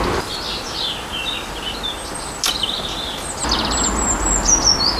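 Songbird chirping in the background, ending with a short run of high notes stepping down in pitch, over faint outdoor noise. One sharp click sounds about halfway through.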